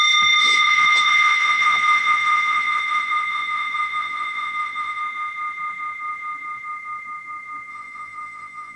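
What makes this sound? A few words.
bell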